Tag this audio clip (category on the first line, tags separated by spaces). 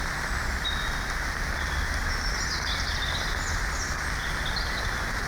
Soundscapes > Nature
phenological-recording natural-soundscape data-to-sound sound-installation artistic-intervention Dendrophone soundscape alice-holt-forest nature weather-data raspberry-pi field-recording modified-soundscape